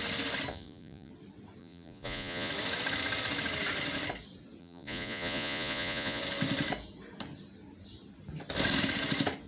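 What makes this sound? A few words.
sewing machine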